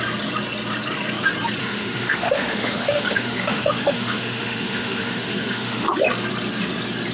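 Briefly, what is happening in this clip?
Steady running and trickling water of an aquarium's filtration, with a constant low pump hum. Short splashes and bubbling blips come and go, with a couple of sharper clicks, as fish strike at food on the surface.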